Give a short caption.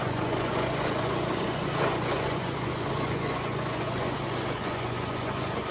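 Small motorbike engine running steadily while riding, with wind and road noise; the engine level rises and falls a little with the throttle.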